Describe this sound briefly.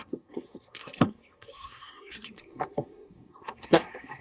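Foil-wrapped trading card packs crinkling and clacking as they are pulled out of a cardboard hobby box and stacked on a desk, with a few sharp knocks.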